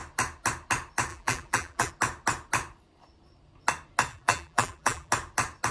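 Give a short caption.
Round-faced Huang embossing hammer striking a metal vessel held on a leather sandbag.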